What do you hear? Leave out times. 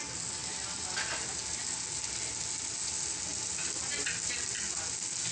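Pork belly and garlic sizzling on a round Korean barbecue grill plate: a steady frying hiss.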